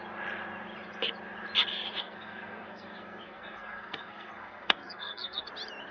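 Birds chirping faintly outdoors, with a quick run of high chirps about five seconds in, over a steady low hum and a few sharp clicks.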